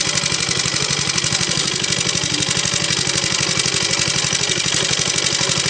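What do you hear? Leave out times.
Engine of a farm plowing machine running steadily.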